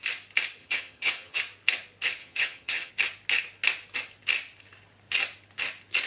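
Hand pepper grinder being twisted, grinding peppercorns in quick, even strokes about four a second, with a short pause about four and a half seconds in.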